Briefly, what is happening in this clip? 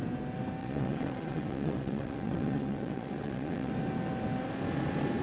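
Electric motor and propeller of a Bix3 foam RC trainer plane whining over steady wind rush, as picked up by the plane's onboard camera.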